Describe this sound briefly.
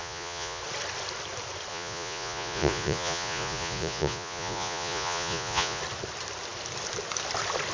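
Steady rush of river water and wind on the microphone as kayaks paddle past.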